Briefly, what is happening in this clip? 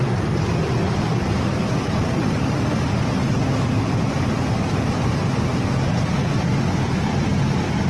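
Steady loud din of a pachinko parlor: a dense, unbroken wash of noise from the machines and their streams of steel balls.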